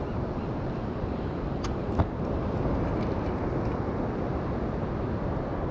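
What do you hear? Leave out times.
Steady roar of wind buffeting the microphone over ocean surf, with a few sharp clicks.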